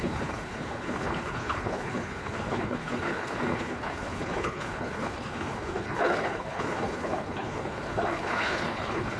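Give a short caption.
E531 series electric train running along the track, heard from inside the front car: a steady rumble of wheels on rail, broken by several louder clacks.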